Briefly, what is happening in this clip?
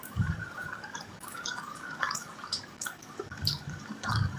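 Rain falling, with irregular drops dripping and tapping close by, and a few soft low thumps.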